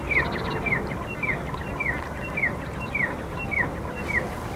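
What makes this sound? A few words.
bird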